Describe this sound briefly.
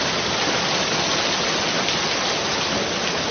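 Steady heavy rain, an even dense hiss of drops falling on leaves and a wet road.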